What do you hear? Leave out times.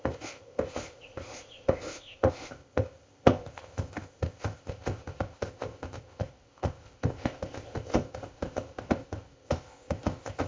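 Silver stiletto pumps tapping quickly and unevenly on the bottom of a cardboard box: a dense run of hollow clicks and knocks from heels and soles on cardboard.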